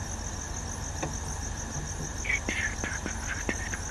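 Crickets chirping in a steady, high, evenly pulsing trill, with a few faint clicks.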